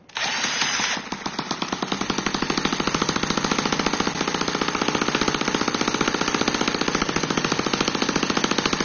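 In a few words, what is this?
model engine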